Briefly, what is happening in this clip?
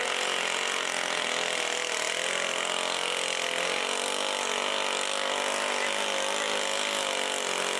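Super stock garden tractor's engine running hard under load as it drags a weight-transfer sled, loud and steady, its pitch wavering.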